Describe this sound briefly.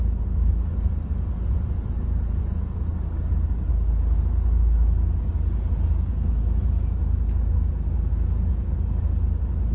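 Inside a Scania OmniCity bus on the move: steady low engine and road rumble with a few rattles and knocks.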